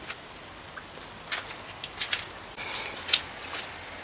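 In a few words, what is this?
ambient noise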